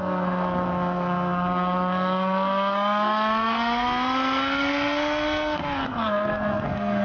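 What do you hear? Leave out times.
BMW M6's engine driven hard on a race track.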